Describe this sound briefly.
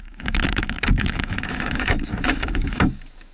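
Loud crunching and scraping on icy snow right at the microphone, uneven and broken by sharp knocks.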